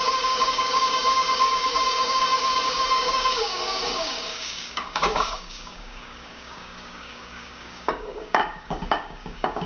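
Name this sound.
stand mixer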